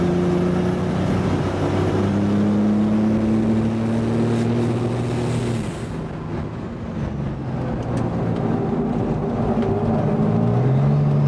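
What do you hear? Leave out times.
GMC Syclone's turbocharged 4.3-litre V6, heard from inside the cab under hard acceleration on a race track. The engine note rises, drops at each upshift and builds again several times, over steady wind and tyre noise.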